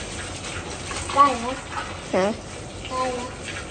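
Water from a garden hose pouring into a large aluminium pot of husked corn cobs, a steady splashing gush as the pot fills. A few short spoken phrases come over it in the middle.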